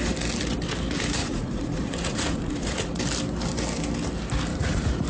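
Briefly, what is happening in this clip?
Clear plastic packaging crinkling and a rolled diamond-painting canvas rustling as it is slid out of its sleeve, opened out and handled.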